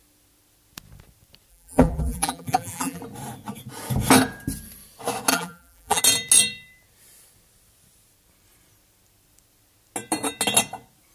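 Glazed ceramic teacups, saucers and teapot clinking against each other as they are handled, in two spells of knocks and clinks with short ringing notes, the second spell near the end.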